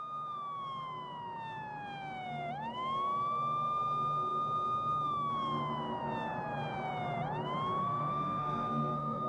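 An emergency-vehicle siren wailing. Its pitch holds high, slides slowly down for about two seconds, then sweeps quickly back up, twice over, above a steady noisy rumble.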